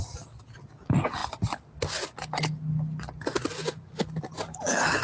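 Plastic end cap being twisted and worked loose from a cardboard shipping tube: scattered clicks and knocks with short scraping rubs, the longest about five seconds in.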